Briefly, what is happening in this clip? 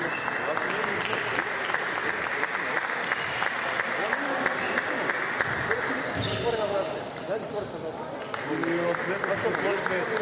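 Table tennis balls clicking on the table and bats in rapid rallies, many sharp clicks in quick succession. Under them runs a steady murmur of voices in the hall, with short high squeaks scattered through.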